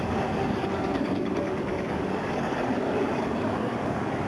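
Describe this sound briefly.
Train passing close by: an electric locomotive hauling a string of electric multiple-unit cars.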